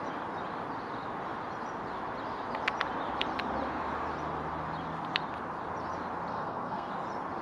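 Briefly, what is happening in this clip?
Great spotted woodpecker's bill tapping at a cobnut wedged in tree bark: sharp, single irregular taps, a dozen or so with a few in quick succession, over a steady background hiss.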